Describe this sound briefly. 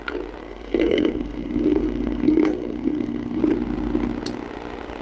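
Close-miked biting and crunching of hard, brittle mineral pieces.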